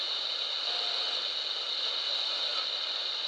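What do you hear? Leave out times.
Shortwave receiver static through a small loudspeaker, from a portable radio modified to tune up to 29 MHz: a steady, loud hiss with no station coming through. A faint steady whistle comes and goes a few times under the hiss.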